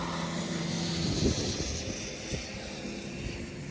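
A steady motor drone with a low, even hum over a noisy hiss, with a brief louder knock about one and a half seconds in.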